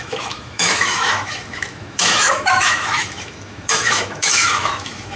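Spatula stirring thin black-chickpea gravy in a metal pan, knocking and scraping against the pan in a series of sharp strokes, about six in all, between quieter stirring.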